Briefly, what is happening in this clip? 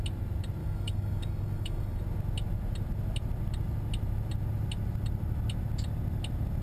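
Steady engine and road rumble of a Mack CXU613 semi-tractor heard from inside the cab while cruising.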